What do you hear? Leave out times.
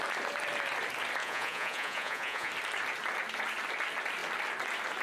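A small seated audience applauding steadily, clapping that starts all at once and holds at an even level.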